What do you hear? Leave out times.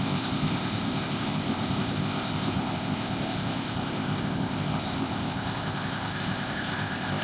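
Banglamark Marksan MS-1200 combine harvester running steadily as it cuts a rice crop: a continuous machine drone with a faint steady whine.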